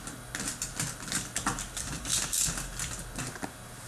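Hands rummaging among small hard objects: a quick, irregular run of clicks and light clatter, with a brief scraping rustle about two and a half seconds in.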